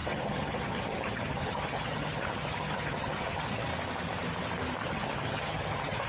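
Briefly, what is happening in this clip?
Stuffed aloo kachori deep-frying in hot oil in an iron kadhai over a medium flame. The oil bubbles with a steady hiss, dotted with small scattered pops and crackles.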